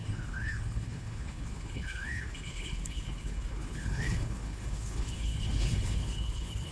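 Low rumble of a freight train still far off down the line, swelling a little past the middle, with a bird calling three times, each a short whistle that rises and falls. Thin steady high tones come and go over it.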